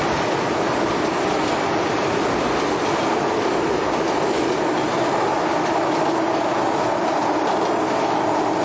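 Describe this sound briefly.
Caracas Metro train car running, heard from inside the passenger car.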